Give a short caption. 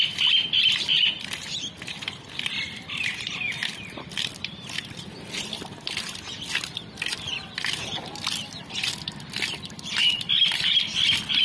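Small birds chirping in several bursts of rapid high notes, over frequent faint clicks and taps.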